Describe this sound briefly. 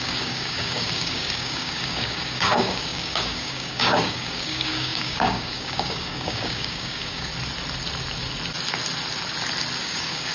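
Chopped bottle gourd and onion sizzling in hot oil in an aluminium kadai, with a metal spoon clinking and scraping against the pan a handful of times as the vegetables are stirred.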